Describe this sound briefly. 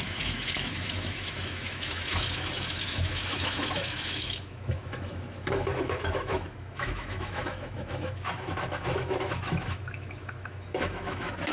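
Kitchen tap running into a stainless steel sink while a long bristle bottle brush is rinsed and rubbed under the stream, with a few sharp knocks.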